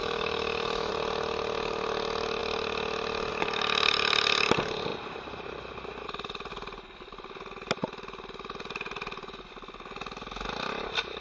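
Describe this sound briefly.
Homemade scooter's 79cc single-cylinder engine running under way through its custom header, the note rising and falling slowly with speed.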